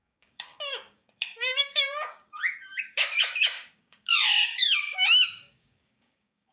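Indian ringneck parakeet squawking and chattering: a quick run of calls that slide up and down in pitch, starting about half a second in and stopping about a second before the end.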